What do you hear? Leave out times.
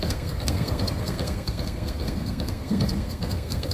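PM Research mini double-acting oscillating steam engine running slowly on compressed air: a faint, quick patter of ticks and exhaust puffs.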